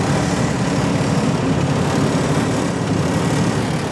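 Diesel engine of a grain semi truck running steadily while the truck backs up, heard from inside the cab.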